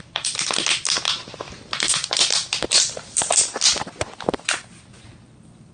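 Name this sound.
plastic bottle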